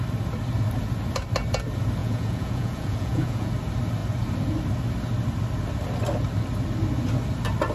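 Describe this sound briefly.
Cabbage and green peppers sizzling in a steel wok as they are stir-fried, with a few sharp clicks and scrapes of the cooking utensil against the wok, mostly in the first two-thirds. A steady low hum runs underneath.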